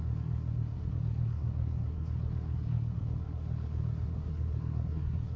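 Boat motor running at a steady speed, a constant low hum.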